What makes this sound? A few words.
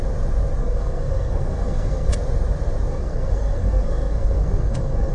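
rumble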